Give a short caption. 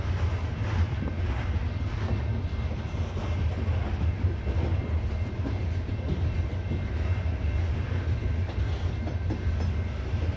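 CSX coal train's open hopper cars rolling past close by: a steady low rumble with the clickety-clack of wheels over the rail joints.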